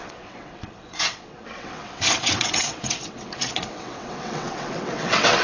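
Metal tweezers and a metal pick clicking and scraping against an opened Samsung Galaxy Note 9's frame and flex cables while the phone is handled. There is a single click early, a clatter of sharp clinks in the middle, and a longer rustling scrape that swells near the end.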